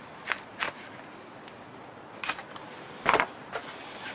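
Plastic power-tool housings being handled: a scatter of short clicks and knocks as a cordless rotary hammer is picked up and turned over. The loudest is a thud a little after three seconds in, as a tool is set down.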